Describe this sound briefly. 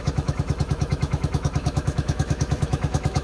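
A small engine running steadily at an even speed, with a fast, regular pulsing beat.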